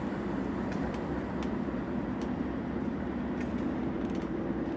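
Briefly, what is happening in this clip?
Union Pacific freight train passing close by: diesel locomotives running past with a steady engine drone, over the continuous rumble of wheels on the rails and scattered clicks and clanks.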